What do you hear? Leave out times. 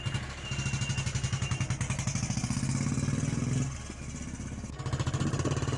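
Motorcycle engine pulling away.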